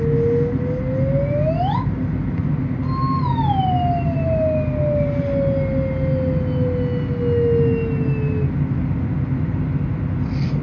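A single long siren-like tone that rises slowly, climbs sharply about one and a half seconds in, breaks off briefly, then slides steadily down over about five seconds before stopping, over a steady low hum.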